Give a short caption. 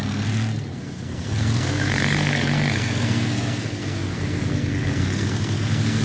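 Pickup truck engine revving in the mud, rising and easing off over and over, its pitch climbing and dropping.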